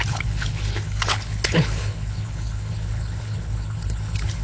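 Hands groping in a shallow muddy pool, giving a few short wet squelches and splashes, about three clear ones in the first two seconds and fainter ones after.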